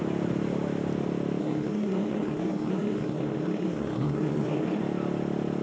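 Steady low hum of an engine running at idle, even in pitch and level.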